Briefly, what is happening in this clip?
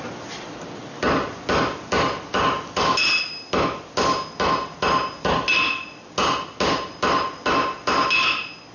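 Hand hammer striking a white-hot bundle of steel cable on a Peter Wright anvil to forge weld it. After a few scattered knocks.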